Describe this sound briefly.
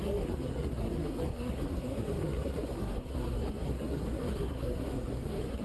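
Steady rush of wind and road noise from a car driving at speed, picked up by a microphone mounted on the outside of the body, with engine sound underneath.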